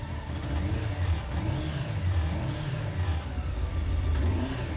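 Honda CBR600 inline-four motorcycle engine running the Mega Blender's blades, revving up and down.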